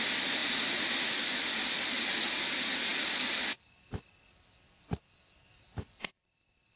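Night insects chirping in a steady high pulse under a loud, even hiss that cuts off suddenly about four seconds in. After that the chirping goes on with a few sharp clicks and a brief dropout, and near the end a denser chorus of higher chirps with rapid clicks joins in.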